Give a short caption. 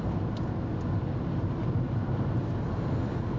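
Steady road and engine noise heard from inside a car cabin while driving on a highway, a constant low drone with no change.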